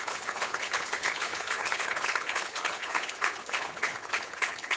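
Audience applauding: many people clapping at once, a dense, steady patter of overlapping claps.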